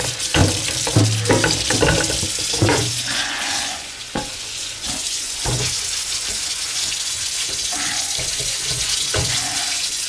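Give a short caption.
Kitchen tap running into a sink while a plastic cutting board and knife are scraped and rinsed.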